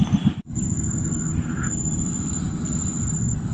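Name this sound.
insect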